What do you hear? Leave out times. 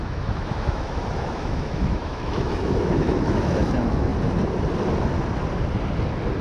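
Wind buffeting the microphone over the steady wash of breaking surf, rising and falling in gusts.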